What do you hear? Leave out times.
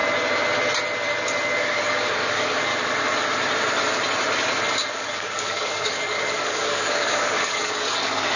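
Massey Ferguson 5455 tractor running steadily under load while raking, heard from inside the cab. A constant mechanical noise with a faint steady whine, and a few light clicks.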